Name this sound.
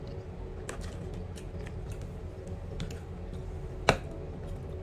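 eating utensil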